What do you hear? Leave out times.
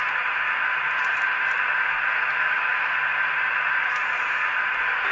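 Steady, even hiss with a faint low hum underneath, unchanging throughout.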